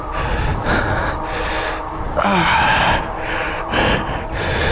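A person breathing hard and fast right at the microphone, a quick noisy breath about every half second, over a steady low wind rumble. About two and a half seconds in there is a short voiced exhale with falling pitch.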